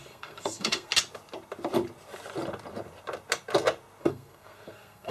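Irregular clicks, taps and light metallic knocks of hand work: parts being handled and fitted against the front panel of a MIG welder's casing.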